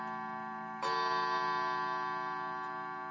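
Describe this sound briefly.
Smiths Enfield Bakelite 'York' striking mantel clock striking twelve on its gong.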